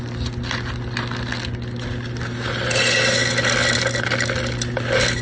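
Plastic zip-top bag opened with a few small clicks and crinkles, then granola poured from it into a glass cup: a louder crunchy, rattling rustle from about two and a half seconds in that lasts about a second and a half.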